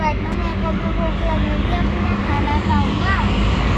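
Steady low rumble of road traffic on the highway alongside, with a child's voice heard in short snatches over it.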